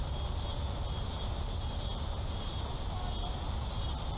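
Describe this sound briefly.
Steady high-pitched chorus of insects such as crickets, with a low rumble underneath.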